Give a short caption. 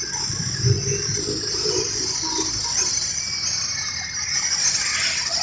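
Steady high-pitched buzzing of an insect chorus.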